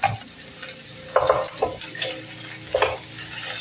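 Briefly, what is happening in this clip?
Frozen peas, carrots and edamame sizzling steadily in a nonstick skillet as they cook down.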